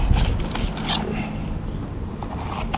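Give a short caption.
Fillet knife cutting a mangrove jack's fillet away from the rib bones: irregular sharp clicks and short scrapes as the blade runs over the bones and touches the plastic cutting board.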